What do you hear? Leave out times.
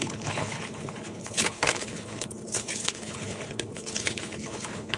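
Hands crushing and crumbling blocks of gym chalk into powder: a dense run of crisp crunches and crackles.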